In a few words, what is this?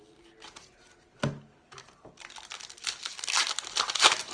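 card pack wrapper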